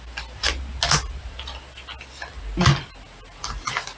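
Tarot cards being drawn from the deck and laid down on a table: a few sharp, irregular clicks and taps of card on card and card on tabletop, the loudest near three seconds in.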